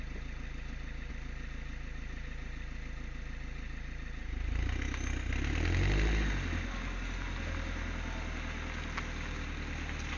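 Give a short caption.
Alfa Romeo Giulietta 1.6 diesel heard right at its tailpipe, through a de-restricted exhaust.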